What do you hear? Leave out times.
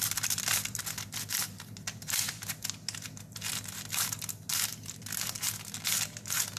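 Plastic 3x3 Rubik's cube being turned by hand during a solve: a quick, irregular run of clicks and clacks as the layers snap round, over a steady low hum.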